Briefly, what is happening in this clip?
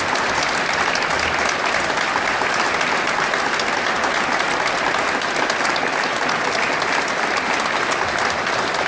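Audience applauding steadily in a concert hall, a dense wash of clapping.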